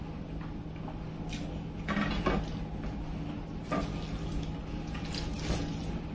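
Wet eating sounds of a person eating a rice meal, a few short squishing and smacking bursts about two seconds in, around four seconds and near the end, over a steady low hum.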